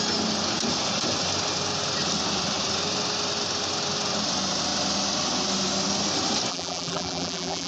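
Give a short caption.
Diesel engine of a Halla HE 130W wheeled excavator running under working load.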